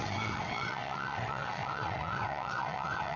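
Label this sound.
siren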